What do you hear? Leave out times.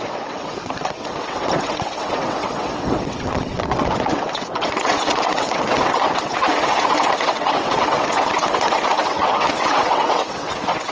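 Mountain bike riding over a rough dirt and rocky trail: tyres on dirt and stones, with the bike rattling and clattering over the bumps.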